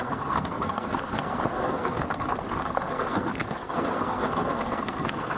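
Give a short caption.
Electric dirt bike ridden over a rocky trail: tyres crunching over loose stones and the bike rattling, a steady loud noise.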